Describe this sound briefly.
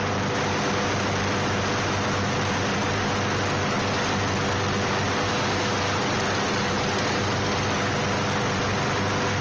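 A row of walk-behind rotary lawn mowers' small engines running together: a loud, steady drone.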